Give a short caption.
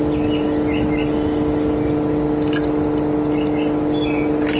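Steady electrical hum, with faint gurgling and small squeaks as coolant is squeezed from a bottle into a magnetic drill's coolant reservoir.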